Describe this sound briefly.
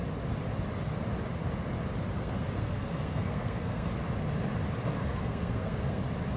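Steady rush of ocean surf with wind, a constant low rumble.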